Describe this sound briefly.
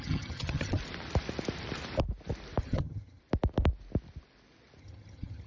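Heavy rain pattering on wet stone steps, with scattered close, sharper knocks of drops.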